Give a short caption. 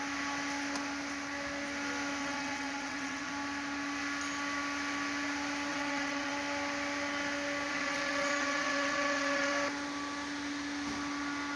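A motor winds up to speed and runs with a loud, steady whine.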